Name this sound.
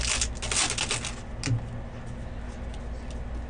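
card pack wrapper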